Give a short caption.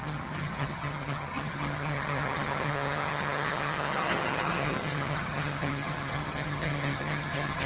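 Sierra Railway No. 3, a 4-6-0 steam locomotive, approaching with its train: a low rumble with clatter of wheels over the rails, growing louder as it nears.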